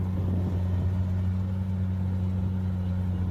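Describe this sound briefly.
Kubota DC70 combine harvester's diesel engine and threshing machinery running under load with a steady low drone.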